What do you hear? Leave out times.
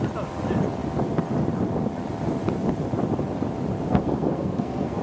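Radio-controlled scale model of a Ki-84 Hayate fighter: its motor and propeller run at high power with a high whine during the takeoff run.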